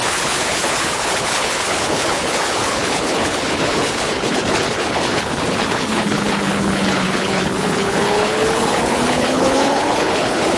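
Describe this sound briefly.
Honda CBR600RR inline-four engine at racing speed, its pitch climbing again and again as it pulls through the gears, mostly buried under loud wind rushing over the microphone.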